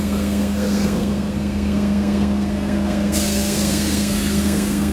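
Stockholm C6 metro car standing at the platform, its onboard equipment giving a steady hum. A steady hiss of air starts about three seconds in.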